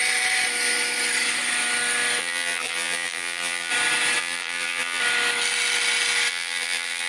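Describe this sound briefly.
Band saw running steadily with a constant hum as its blade cuts a curved line through a board.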